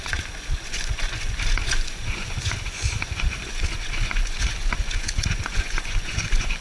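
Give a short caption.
Mountain bike rolling down a gravel and rock trail: tyres crunching over stones and the bike rattling and clicking over bumps, with a steady wind rumble on the microphone.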